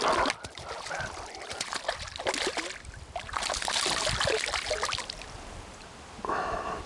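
Smallmouth bass splashing at the water's surface as it is handled and let back into the water, with a burst of splashing at the start and a longer run of splashing about four seconds in.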